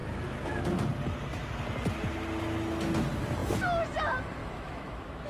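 A minivan's engine running as it pulls away, fading toward the end, with a woman's short pained cries about three and a half seconds in.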